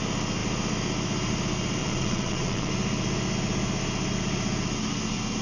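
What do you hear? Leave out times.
MAN NL263 city bus heard from inside the cabin while driving, its rear-mounted MAN D2866 inline-six diesel running with a steady low drone.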